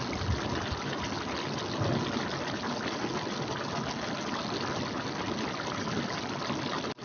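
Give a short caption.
Duck braising in soy sauce bubbling at a steady boil in an open pot, a continuous bubbling hiss.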